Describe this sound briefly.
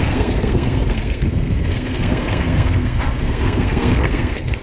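Wind rushing over the camera microphone, mixed with the bike rolling and rattling over a dirt trail on a fast mountain-bike descent.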